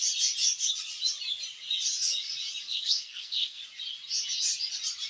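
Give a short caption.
A colony of zebra finches chirping nonstop, many short high calls overlapping.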